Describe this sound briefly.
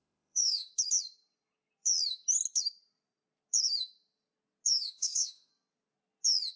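Mongolian lark singing.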